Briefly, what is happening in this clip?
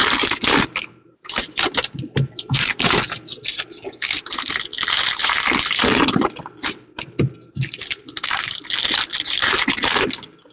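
Foil trading-card pack wrappers being torn open and crinkled in the hands, in several separate bursts of tearing and crackling. Between the bursts come lighter clicks of cards being handled and stacked.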